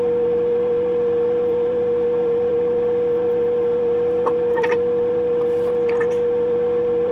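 A steady hum at one mid pitch. A few faint scrapes of a straight razor on neck stubble come about halfway through and again near the end.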